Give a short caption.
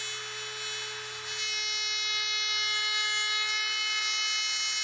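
Trim router with a flush-trim bit cutting along the edge of a wooden panel.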